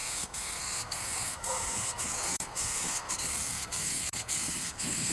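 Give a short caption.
Aerosol can of green spray paint being sprayed onto a tractor fender: a steady high hiss, broken by many brief gaps as the nozzle is let up between passes.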